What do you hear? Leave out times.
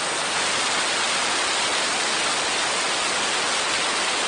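Loud, steady rush of wind against the microphone at an open car window, mixed with the car's tyre and road noise at speed inside a road tunnel.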